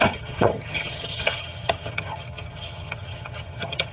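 Sheets of thick patterned paper handled and laid onto a plastic paper trimmer: a sharp tap shortly after the start, then soft rustling and a few light knocks as the stack is lined up.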